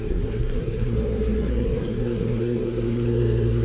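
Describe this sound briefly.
BMW M57D30 straight-six turbodiesel in a Nissan Patrol running at steady low revs while crawling off-road.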